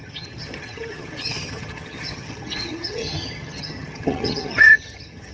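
Birds chirping: short, high chirps scattered throughout, with one loud, sharp call about four and a half seconds in.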